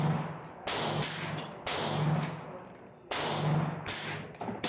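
A GSG-16 semi-automatic .22 LR rifle firing about six single shots at an uneven pace, each crack followed by a ringing echo.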